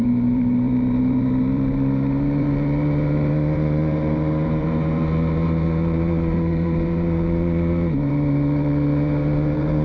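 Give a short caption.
KTM RC single-cylinder motorcycle engine running hard under steady throttle on a track lap.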